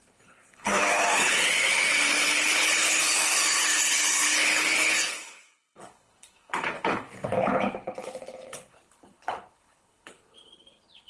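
Hitachi mitre saw started and cutting through timber, running steadily for about four and a half seconds before the motor dies away. It is followed by a run of sharp knocks and clatter.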